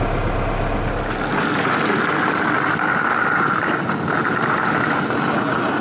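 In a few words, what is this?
bus engine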